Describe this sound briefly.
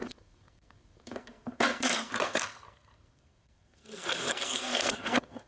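Plastic toy vehicles and a plastic toy garage being handled on a wooden floor: bursts of clicking and clattering.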